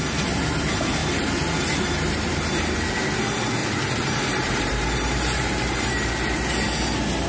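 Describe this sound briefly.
Heavy tow truck's diesel engine running steadily under load while pulling a stuck dump truck out of swamp mud, with a reversing beeper sounding and voices in the background.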